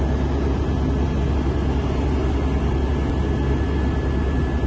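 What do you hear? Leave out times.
Helicopter in flight, heard from inside the cabin.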